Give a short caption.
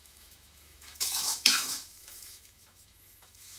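A spoon scraping in a mixing bowl of dry rub.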